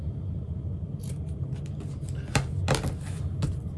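Fabric scissors snipping through marked-out vinyl along its traced line, a string of sharp snips starting about a second in, with the loudest few in the second half, over a steady low hum.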